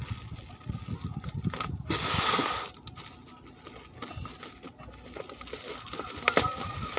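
Black bubble-lined plastic wrapping being torn open: one loud rip of just under a second, about two seconds in, then quieter crinkling of the plastic with a few sharp clicks near the end.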